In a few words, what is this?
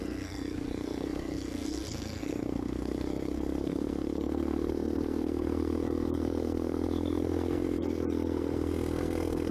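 motorcycle engine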